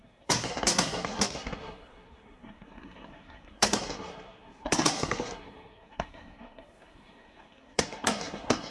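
Aerial fireworks shells bursting in a series of bangs, each ringing on briefly: a quick cluster of about four about half a second in, a few single booms in the middle, and a rapid run of about five near the end.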